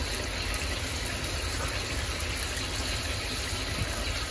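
Pork ribs simmering in soy-and-sugar braising liquid in a carbon-steel wok, a steady bubbling hiss.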